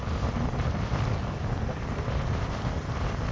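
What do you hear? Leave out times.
Steady low rumble of wind on the microphone and road noise from a moving motor scooter in city traffic, its engine running underneath.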